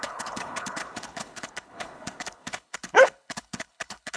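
Dog's paws and claws tapping in quick, irregular steps as it trots, with one short bark about three seconds in.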